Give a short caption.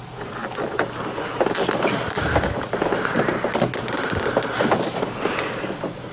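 Nylon zip tie being pulled tight around a wiring bundle: faint handling scrapes, a few sharp clicks, and a quick run of ratcheting ticks as the tail is drawn through the lock.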